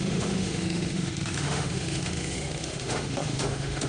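Hand ice pick stabbing and chipping a block of ice over a steel bowl: a handful of sharp, irregular strikes. A steady low engine hum runs underneath.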